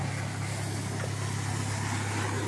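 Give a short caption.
Steady drone of the motor pump feeding a gold miner's high-pressure water-jet hose, with the even hiss of the water jet spraying against the soil.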